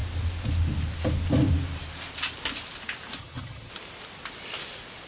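Steel chuck backplate handled against the lathe's threaded spindle nose: low rubbing and knocks of metal on metal for about two seconds, then only a few faint light ticks.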